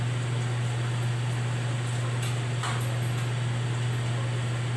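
Steady low machine hum, like a fan or motor running, over an even hiss, with one light click nearly three seconds in.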